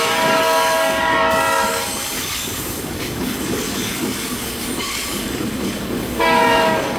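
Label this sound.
train horn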